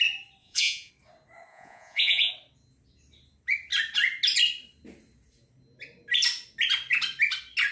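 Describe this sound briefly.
Caged kecial kombo (cucak kombo) songbird singing in rapid runs of sharp, quick chirping notes, phrase after phrase.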